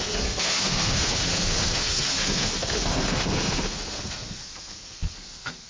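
Crash of a truck into vehicles: a loud, dense clatter of crunching metal, breaking glass and falling debris, strongest for the first few seconds and then dying away, with a single thump about five seconds in.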